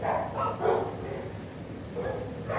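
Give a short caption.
Other shelter dogs barking and yipping in short, scattered barks.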